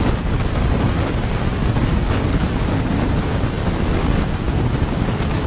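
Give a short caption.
Wind buffeting the microphone.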